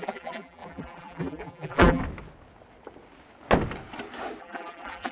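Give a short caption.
Pickup truck doors being shut.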